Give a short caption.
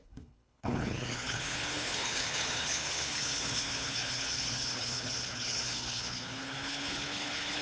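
Pen strokes and tape-measure and square handling, short scratches and taps, while a board is marked.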